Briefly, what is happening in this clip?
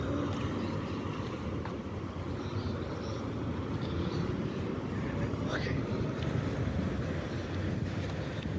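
Road traffic of cars and trucks passing close by on a busy road, a continuous rushing noise.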